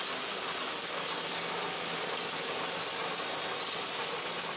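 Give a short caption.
Trommel screen running steadily: its electric drive motors hum, the mesh drum turns, and soil sifts through the screen and pours off the discharge conveyor. The result is an even mechanical noise with a hiss and no breaks.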